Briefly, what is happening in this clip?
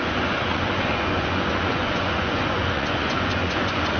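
Container freight train rolling past, a steady rumble of its wagons.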